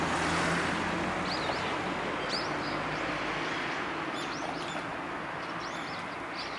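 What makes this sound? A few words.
ambient noise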